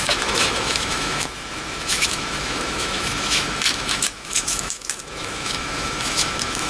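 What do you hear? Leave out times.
Paper backing being peeled and pulled off an adhesive film dressing, with gloved hands handling it: many short, irregular crackles and crinkles.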